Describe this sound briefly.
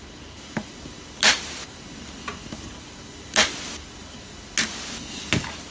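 Sharp plastic clicks and snaps as a small blue-handled tool pries at the keyboard's retaining clips on a Packard Bell Dot S netbook: two loud snaps and a few fainter ticks.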